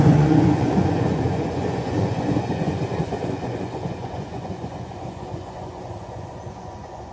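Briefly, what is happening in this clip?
Electric train approaching on the rails.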